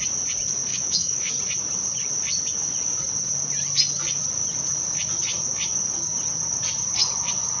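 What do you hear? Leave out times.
A steady, high-pitched insect drone, unbroken throughout, with short sharp clicks scattered irregularly through it.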